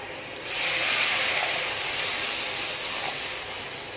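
A cup of water poured into a hot earthen clay pot of roasted chilli-and-spice paste, hissing sharply as it hits the pan about a second in, then slowly dying away.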